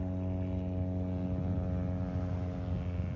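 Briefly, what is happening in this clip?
Propeller engine of a wing-in-ground-effect sea plane droning steadily at one even pitch, slowly growing louder.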